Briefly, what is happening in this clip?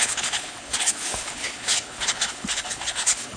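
Dense, continuous scratching and tapping of handwriting, over a steady electrical hum.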